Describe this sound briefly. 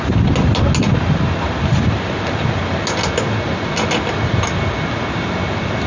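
Scattered metallic clicks and knocks of a sheet-metal air duct and its volume damper being handled and pried at, over a steady background hum.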